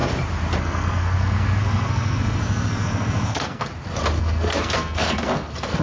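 Mobile crane truck's engine running hard as the truck pushes against the trees it is wedged between. From about three seconds in, a series of sharp cracks and crunches of wood and metal.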